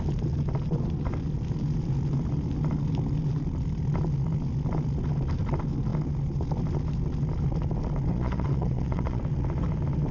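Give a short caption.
Mountain bike rolling fast down a wet gravel track: a loud, steady rumble of tyres and wind on the camera microphone, with frequent small clicks and rattles of grit and the bike over the rough surface.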